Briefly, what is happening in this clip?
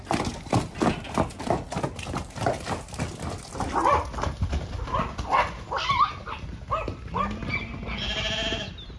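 Horses' and a pony's hooves striking the ground as they trot out of the shed.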